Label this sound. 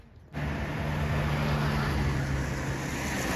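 traffic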